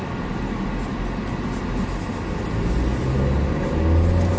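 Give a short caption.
Inside a car.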